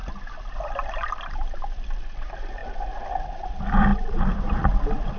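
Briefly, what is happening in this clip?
Muffled underwater sound from a submerged camera: water moving, with scattered clicks and low knocks from handling.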